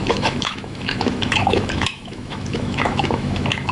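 Close-up chewing of a chewy fried tapioca fritter (cireng) in chili sauce: irregular mouth clicks and smacks throughout.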